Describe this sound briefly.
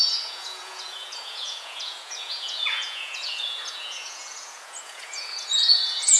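Birds singing.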